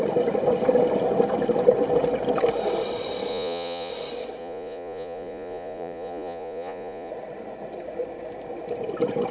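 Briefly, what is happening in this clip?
Scuba diver breathing through a regulator underwater.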